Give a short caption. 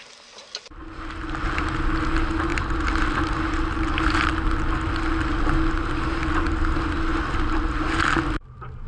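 Wind buffeting the microphone and sea water rushing past a sailing yacht's hull in rough seas, with a steady low hum through the loudest stretch.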